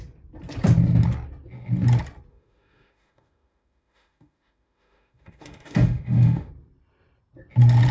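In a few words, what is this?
sewing machine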